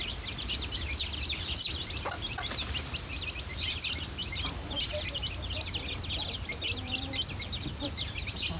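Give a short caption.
A brood of young chicks peeping continuously in a dense high-pitched chatter, with their mother hen giving a few low clucks.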